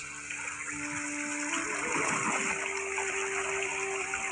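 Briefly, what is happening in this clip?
Water gushing from a hose and splashing into and over a metal pot held under it, and into a puddle below.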